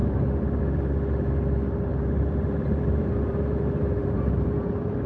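Steady road and engine noise inside a moving car's cabin on an expressway, with a faint steady hum running through it.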